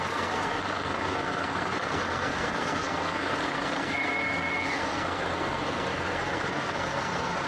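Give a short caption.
Diesel engine of a Unimog truck running steadily while it tows and positions a trailer, with a few short high-pitched tones now and then.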